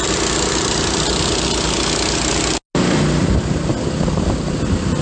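Engine-driven salvage pump running steadily while dewatering a sunken boat, a constant engine hum under rushing water noise. The sound cuts out completely for a moment a little under three seconds in, then the same steady running resumes.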